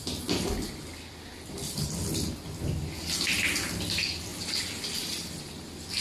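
A thin stream of water running from a bathtub mixer tap and splashing onto the tub floor, faint, with uneven bursts of splashing.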